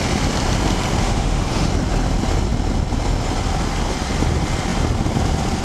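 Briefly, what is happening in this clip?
Suzuki Gixxer SF 250 single-cylinder motorcycle riding along a road, its engine running under a heavy rush of wind over the helmet-mounted microphone.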